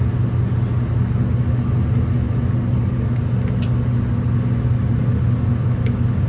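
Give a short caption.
A steady low mechanical hum runs unchanged in the kitchen while butter slabs sit melting in a small saucepan over a lit gas burner.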